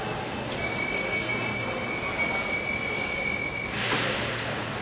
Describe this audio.
Walla from a Medellin's metro station in a calm day Stereo. Recorded with Zoom H3-VR.